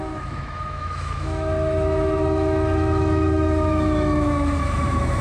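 CSX freight train's diesel locomotives sounding a multi-note horn as they pass close by, a short blast and then a long one whose pitch drops as the lead unit goes past. The engines' low rumble underneath grows louder as the train nears.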